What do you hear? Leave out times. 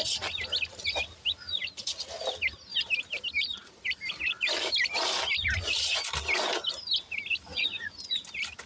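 Grey francolin (teetar) chicks calling continuously with rapid, high-pitched chirps. Several times there are louder bursts of rustling and scratching in loose soil.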